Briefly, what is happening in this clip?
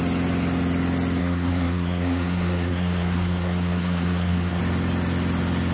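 Single-engine light aircraft's piston engine and propeller running at climb power, heard inside the cockpit as a loud, steady drone.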